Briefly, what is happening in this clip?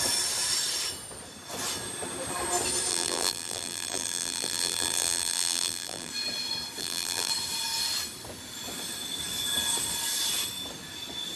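Train rolling past on the rails with its wheels squealing: several high-pitched squeals come and go over steady running noise.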